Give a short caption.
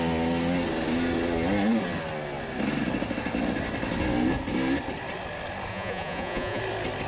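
Dirt bike engine being ridden hard, revving up and dropping back again and again as the throttle is worked.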